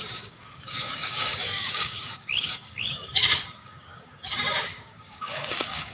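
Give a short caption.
A goat bleating now and then, over irregular knocks of an iron digging bar being driven into the soil to dig up cassava roots.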